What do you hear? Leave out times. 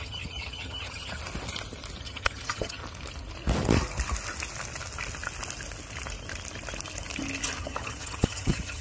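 Chicken feet deep-frying in hot oil in an iron kadai: a steady crackling sizzle, with a few louder knocks.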